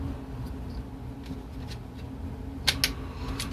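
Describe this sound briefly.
Plastic Lego bricks clicking as they are handled.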